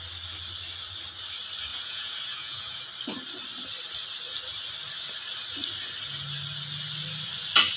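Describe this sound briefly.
Diamond-cut dough chips deep-frying in hot oil: a steady, busy sizzle, with a few sharp taps of the slotted spoon against the pan. The oil is still bubbling hard, so the chips are not yet cooked through.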